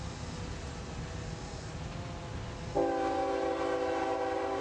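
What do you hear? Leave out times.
Diesel freight train approaching and passing, engine rumble building.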